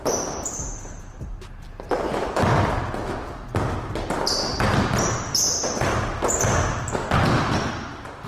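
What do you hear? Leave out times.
A basketball is dribbled on a hardwood court, its bounces thudding one after another, while sneakers give short high squeaks several times as the players cut and drive.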